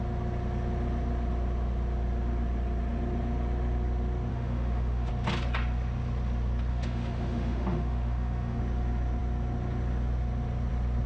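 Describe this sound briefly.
Cat 301.7 CR mini excavator's diesel engine running steadily while digging, heard from the operator's seat, with a steady whine over the engine hum.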